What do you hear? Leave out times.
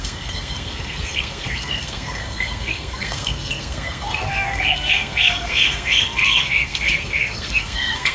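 Birds chirping and calling in short repeated phrases over a steady low background rumble.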